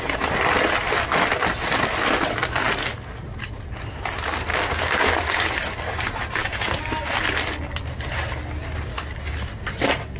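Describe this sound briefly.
Wrapping material crinkling and rustling as it is handled while packing a potted plant, in irregular fits and starts.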